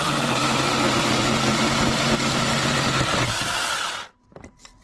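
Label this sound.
chainsaw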